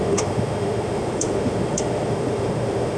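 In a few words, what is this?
computer mouse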